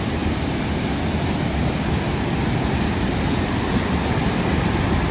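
Steady rush of water from a small waterfall.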